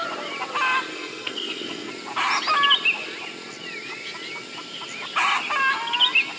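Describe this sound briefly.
Chickens clucking and small birds chirping over a steady low background noise.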